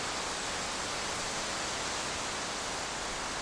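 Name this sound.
background noise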